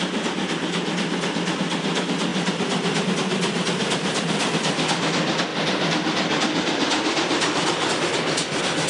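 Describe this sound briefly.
Steam whistle of class 64 tank locomotive 64 518.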